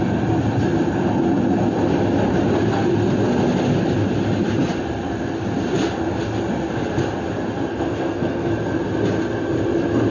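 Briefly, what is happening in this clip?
Passenger train running along the line, heard from on board: continuous wheel-on-rail noise with occasional clicks over the rail joints.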